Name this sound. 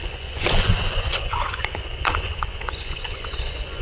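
fishing reel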